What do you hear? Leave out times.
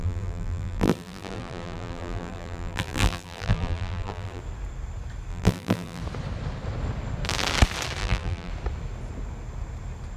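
Aerial fireworks shells bursting.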